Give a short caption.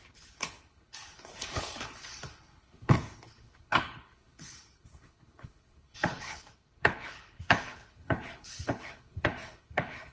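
Chef's knife cutting sliced deli turkey on a plastic cutting board.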